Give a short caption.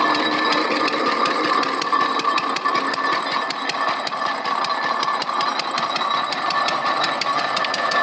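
A 1942 Liner concrete mixer running on its R.A. Lister stationary engine, with a rapid, even mechanical clatter and a few steady tones over it. The old mixer is still in working order.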